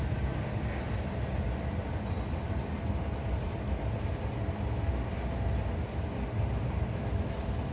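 Steady low rumble of outdoor background noise, with a brief click right at the start.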